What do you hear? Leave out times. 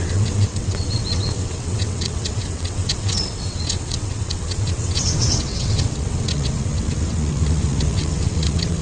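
A common wasp (Vespula vulgaris) rasping wood fibres off a weathered wooden rail with its mandibles to make nest paper: faint, irregular dry scratching ticks in small clusters, over a low steady hum.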